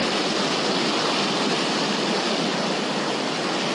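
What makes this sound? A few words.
ocean waves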